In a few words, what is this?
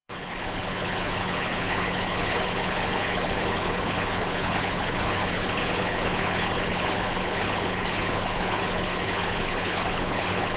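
spray gun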